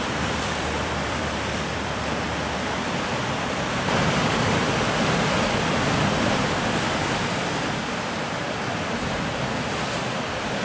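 Sea surf breaking and washing against a volcanic rock shoreline: a steady rushing that swells louder about three and a half seconds in and eases a few seconds later.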